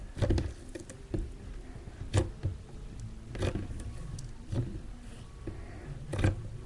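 Glitter slime being pressed and poked flat on a wooden tabletop, giving a string of sharp pops and squishes about a second apart as trapped air bursts out.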